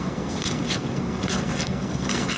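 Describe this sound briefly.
Topps baseball cards being flipped through by hand, one after another: about a dozen faint, irregular clicks and slides of card stock over a low steady hum.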